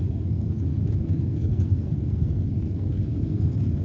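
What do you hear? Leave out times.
Airliner cabin noise in flight: a loud, steady low rumble of jet engines and rushing air, unchanging throughout.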